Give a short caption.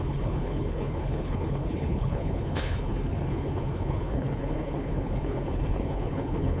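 International rollback tow truck moving up and backing into place.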